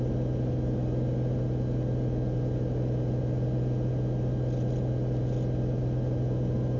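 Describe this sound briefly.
Beechcraft Bonanza F33's six-cylinder Continental engine and propeller droning steadily in flight, heard from inside the cockpit.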